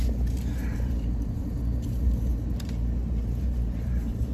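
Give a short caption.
Fingers scraping and digging in loose soil to uncover tortoise eggs, in short scratchy bursts, over a steady low rumble.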